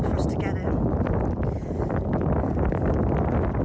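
Wind buffeting the microphone, a steady low rumble throughout, with a brief high-pitched trill in the first second.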